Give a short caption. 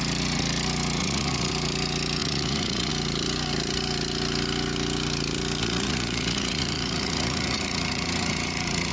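Ruris 751KS motor cultivator with eight tilling blades, its engine running steadily under load as the tines churn through soil.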